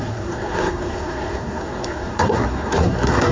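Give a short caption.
Hand dish-washing: metal plates and pans clinking and clattering against a metal wash basin and in a plastic dish rack.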